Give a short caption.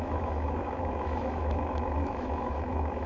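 Steady low rumble of wind on a GoPro's microphone and bicycle tyres rolling on cracked asphalt while riding along.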